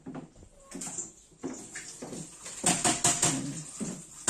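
Sharp clicks and clinks: a quick run of them about three seconds in and a few more near the end, with fainter scattered knocks before.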